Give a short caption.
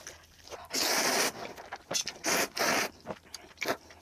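Spicy ramen noodles slurped in several short, loud bursts, after faint quick chewing clicks; the eating is played fast-forward.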